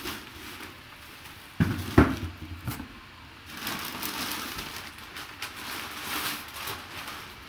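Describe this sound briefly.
Rustling and crinkling of a shiny fabric drawstring bag and a cardboard box being handled, in uneven bouts, with a couple of short knocks.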